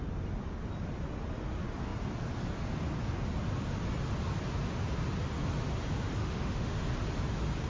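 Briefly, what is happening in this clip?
Steady rushing roar of water pouring through the gates of a river sluice, with passing traffic mixed in.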